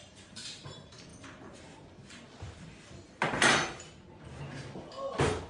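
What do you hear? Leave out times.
Irregular metallic knocks and clatter of tools and copper pipe being handled.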